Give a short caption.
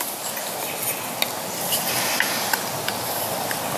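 Hatchet chopping and splitting wood into thin kindling on a stump chopping block.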